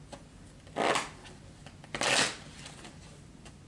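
A deck of tarot cards being shuffled by hand: two short bursts of shuffling about a second apart.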